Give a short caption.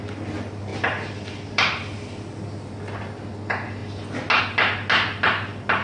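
Chalk tapping and scraping on a blackboard as an equation is written: a series of sharp taps.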